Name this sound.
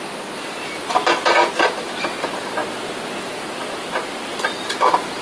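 wire strippers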